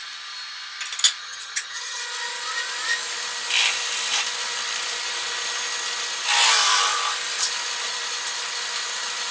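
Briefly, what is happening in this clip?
Lathe running while a metal-spinning tool is pressed against a thin 24-gauge brass banjo tone ring turning on it, rubbing and scraping the brass into shape.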